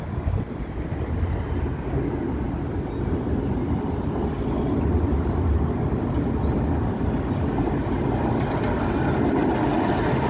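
Hudson-Bergen Light Rail electric light-rail train approaching and pulling in along the platform. Its running rumble grows steadily louder, and a low steady hum comes in near the end as it draws alongside. A few faint bird chirps are heard early on.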